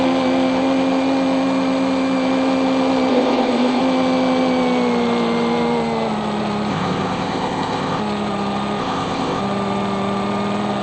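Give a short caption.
Brushless motors and propellers of a scratch-built Whaka Battle-H style FPV quadcopter, heard from its on-board camera: a steady whine.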